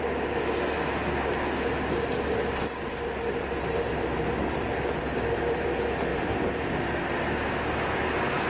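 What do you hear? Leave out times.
A car driving along a road: steady engine drone and tyre noise at an even cruising pace, with brief swells and dips in level.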